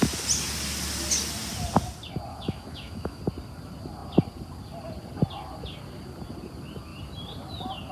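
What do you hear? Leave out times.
Birds chirping in short calls, with scattered small clicks and rustles.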